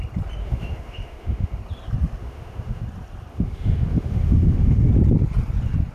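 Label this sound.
wind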